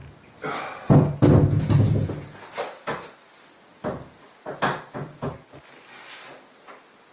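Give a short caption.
Irregular knocks, clunks and rattles of a washing machine and its fittings being handled and shifted in a small room.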